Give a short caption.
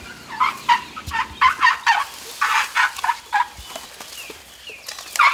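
Asian elephant calves squeaking in quick runs of short, high chirps, the calls young elephants make when greeting one another.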